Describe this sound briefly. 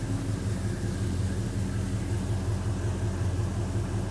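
1969 Dodge Super Bee's V8 engine idling steadily with the air-conditioning compressor engaged, while the AC system settles its pressures.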